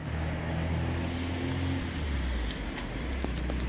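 An engine running steadily with a low, even hum, with a few faint clicks in the last second or so.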